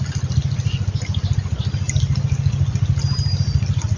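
Open-air river ambience: a steady low rumble of wind on the microphone, with faint water trickling around the wooden boat and a few small high chirps.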